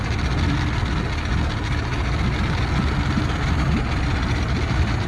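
1968 Mercury Merc 1000 100 hp inline-six two-stroke outboard idling steadily in neutral, with an even low pulsing exhaust note.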